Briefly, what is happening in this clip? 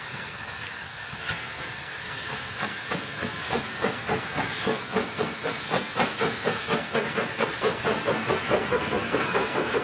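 Steam locomotive pulling away with a train, its exhaust beats coming quicker and louder as it gathers speed, with steam hissing.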